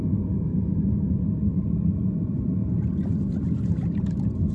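Steady low rumble throughout. From about three seconds in, water splashes and a wire brush scrubs a freshly cast aluminum piece in a bucket of water.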